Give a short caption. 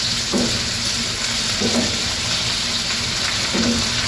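Chicken breast pieces sizzling steadily in a nonstick frying pan, in a little oil and their own juices.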